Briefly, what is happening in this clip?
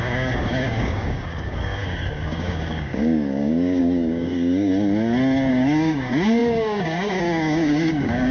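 Two-stroke dirt bike engine being ridden hard, its pitch climbing and dropping over and over as the throttle is opened and closed.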